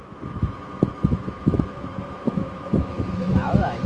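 Irregular soft thumps and clicks from a computer mouse and desk being handled, several a second. A steady thin electrical whine runs underneath.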